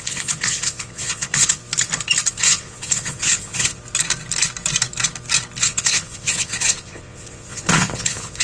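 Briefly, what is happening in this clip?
Small metallic clicks, scrapes and clinks of a screwdriver and the parts of a Holley 1904 one-barrel carburetor as it is taken apart: a quick, uneven run of light ticks.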